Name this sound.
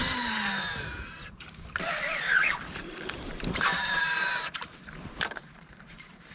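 fishing reel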